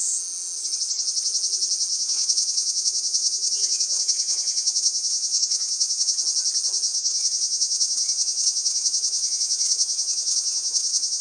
Soundscapes > Nature
Cicadas - Cigales - South of France 2
Cicadas recorded in South of France, near Montpellier